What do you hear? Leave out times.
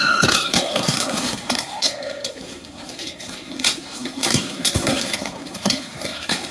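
Armored combat bout: blunted steel weapons striking shields and plate armour in sharp, irregular clangs and knocks, with spectators' voices and shouts in between.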